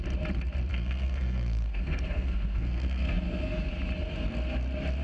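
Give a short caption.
Sand rail buggy's engine running hard as it drives over sand, heard from on board, its pitch rising and falling with the throttle.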